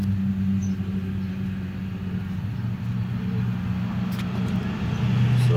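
A steady low motor hum, with a couple of faint ticks about four seconds in.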